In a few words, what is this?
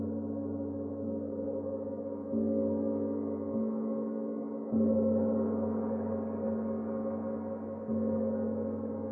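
gong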